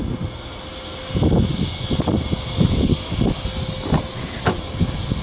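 Irregular footsteps and handling thumps over a steady mechanical drone, then a sharp click about four seconds in as the car's driver's door is unlatched and opened.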